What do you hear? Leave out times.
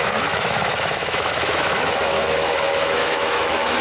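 Sikorsky Black Hawk's twin turboshaft engines and rotor running loud and steady, with a fast, continuous rotor beat.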